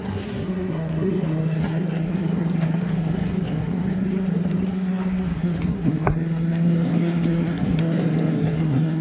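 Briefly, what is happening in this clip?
A steady motor hum that shifts slightly in pitch a couple of times, with a few faint clicks and knocks.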